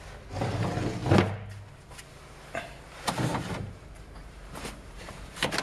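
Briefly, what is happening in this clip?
Irregular knocks and thumps aboard a boat.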